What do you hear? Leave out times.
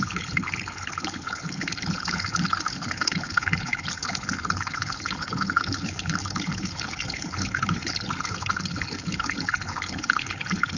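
Steady trickling and bubbling water of a goldfish tank's circulation, a constant splashy hiss with fine crackle.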